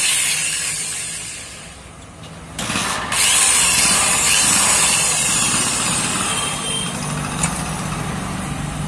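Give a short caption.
Electric hand drill running, drilling out an aluminium rivet in a mixer-grinder motor's end housing.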